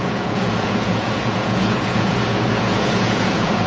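Steady loud hiss with a low hum underneath, the background noise of a lab recording of a mouse in its cage played back during a talk; it cuts off abruptly at the very end.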